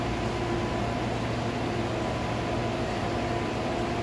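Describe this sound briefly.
A CAF-built metro train standing at the platform with its doors open, its air-conditioning and auxiliary equipment running with a steady hum and whir. Several steady tones run under the noise, with no change.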